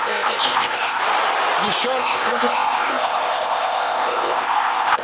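Russian-language TV football commentator calling the goal over stadium crowd noise, with one long held shout about two and a half seconds in. The sound changes abruptly about four and a half seconds in as the next commentary clip starts.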